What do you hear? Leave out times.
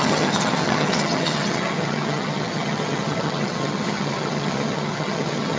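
Tracked excavators working in rubble: a steady diesel engine rumble with scattered clanks and knocks from the bucket and debris.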